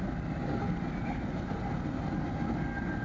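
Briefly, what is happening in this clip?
Steady low engine rumble on the water, even throughout.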